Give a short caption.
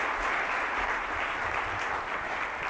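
Audience applauding steadily, a dense patter of many hands clapping, welcoming a speaker to the stage.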